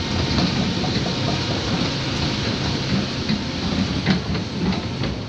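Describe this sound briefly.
Caterpillar 349F hydraulic excavator running steadily as it swings its boom, with a thin steady tone over the engine noise.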